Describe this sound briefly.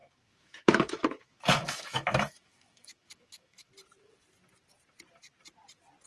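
Craft materials being handled on a tabletop.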